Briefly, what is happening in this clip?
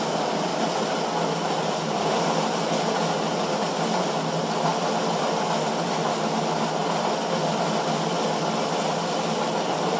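Diesel injection pump test bench running steadily, its drive spinning an Isuzu 4JB1 injection pump during calibration.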